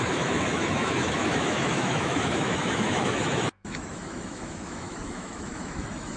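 Muddy floodwater rushing fast in a swollen channel, a loud, steady rushing noise. It cuts out briefly about three and a half seconds in and comes back as a quieter, steady rush of wind and water.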